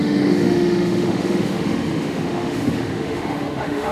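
Electric multiple-unit suburban local train moving past close by as it pulls out of a station: a steady motor hum under the rumble of wheels on the rails, easing slightly near the end.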